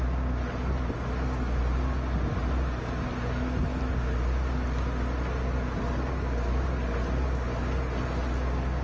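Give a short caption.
Tractor-driven Cloverdale 500T vertical mixer running steadily, its auger chewing through a wet baleage bale of alfalfa-grass, over the steady drone of the tractor engine driving it.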